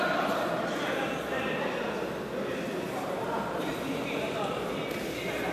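Indistinct chatter of many voices echoing around a large sports hall, steady throughout with no single clear speaker.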